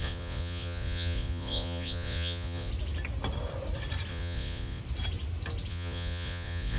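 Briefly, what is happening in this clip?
Metal spatula scraping and clinking against a wire grill rack as rolls of cow skin are turned over charcoal.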